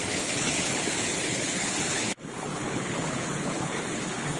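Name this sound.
running water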